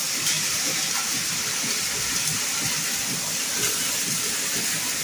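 Steady rushing noise over a fluttering low rumble, from industrial machinery running.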